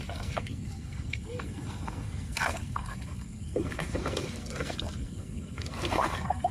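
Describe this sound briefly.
Shallow river water splashing and sloshing around a wooden boat and a wading fisherman, with scattered short knocks and splashes over a steady low background noise.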